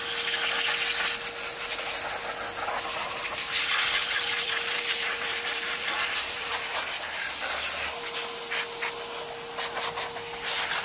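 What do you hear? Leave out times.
Electric air-cleaning hose (vacuum or blower) rushing air with a steady motor whine as its nozzle is run over a dusty mixer chassis.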